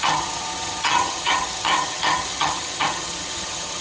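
Mallets striking the metal bars of a mallet keyboard softly in a steady beat of about two and a half notes a second, the bars ringing on between strokes; one beat is skipped about half a second in, and the strokes stop about three seconds in.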